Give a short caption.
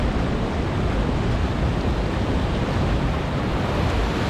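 Ocean surf and wind on the microphone.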